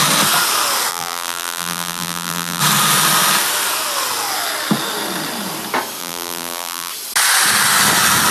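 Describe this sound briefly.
Corded electric chainsaw cutting through a dry tree stump: a steady hissing whine of the chain through the wood, whose pitch wavers as the cut loads it. It breaks off and starts again abruptly a couple of times.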